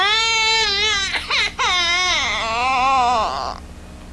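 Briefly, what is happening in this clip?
Baby crying: four long, wavering wails with short catches of breath between them.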